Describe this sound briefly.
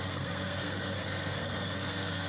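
Off-road 4x4 engine idling steadily, a low hum.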